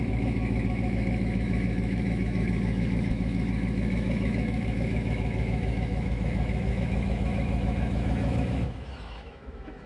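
The 2003 Chevy Silverado's ProCharger-supercharged 5.3-litre V8 running at idle with a steady, pulsing exhaust note, then switched off abruptly about eight and a half seconds in. A faint whine, slowly falling in pitch, is left after it.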